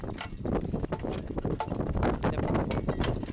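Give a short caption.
A team of Belgian draft horses pulling through snow: steady hoofbeats with the harness chains and hardware jingling and clinking.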